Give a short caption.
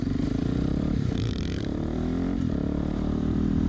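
Supermoto motorcycle engine running under load through wheelies, its pitch rising and falling with the throttle.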